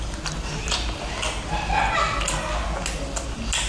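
Close-miked eating: wet mouth clicks and lip smacks, several spread out over a few seconds, as octopus is chewed.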